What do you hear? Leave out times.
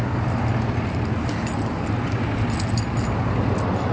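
Bicycle ride across pavement: a steady low rumble, with light metallic rattling and clicking scattered through it.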